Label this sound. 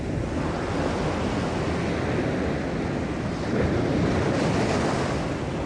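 sea waves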